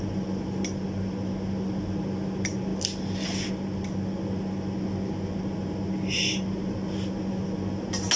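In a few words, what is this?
hand tools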